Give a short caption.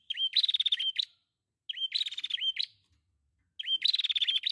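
Female prinia (prenjak) calling over and over.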